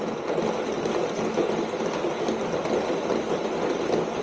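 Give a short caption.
Steady rain falling on a corrugated metal (tin) roof, a dense, even patter of drops on the sheet metal.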